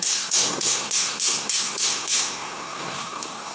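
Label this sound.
raw chicken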